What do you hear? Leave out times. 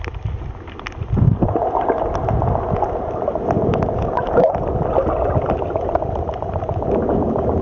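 Muffled underwater sound picked up by a submerged camera.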